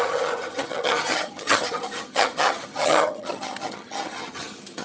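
Stainless steel kitchen sink scraping and rubbing against the edges of the countertop cutout as it is worked loose and out, in a run of irregular scrapes and knocks with a brief metallic ring at the start.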